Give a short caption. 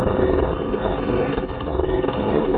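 Motorcycle engine running continuously, with a heavy low rumble.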